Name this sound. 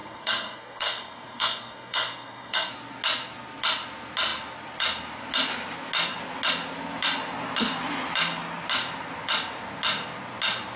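metronome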